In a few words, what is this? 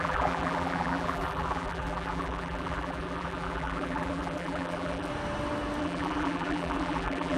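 machinery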